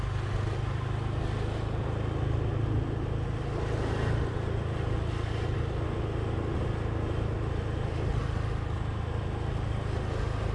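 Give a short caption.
A road vehicle's engine running at a steady cruise with tyre and wind noise, heard from on board while driving. A constant low hum that neither rises nor falls.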